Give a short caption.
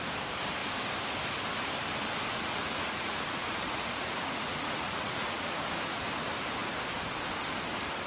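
River in flood rushing over rapids, fast brown floodwater churning into whitewater. A loud, steady, unbroken rush of water.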